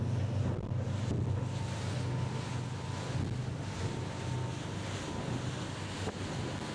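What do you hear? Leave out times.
K-13 motorboat running fast, heard from its wheelhouse: a steady low engine drone under the rush of water and spray along the hull, with wind noise on the microphone.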